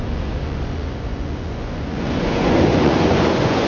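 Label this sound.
river water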